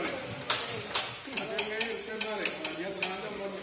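An irregular run of sharp clinks and knocks of metal cooking utensils, about ten of them, starting about a second in and coming thicker in the second half, over background chatter of men's voices.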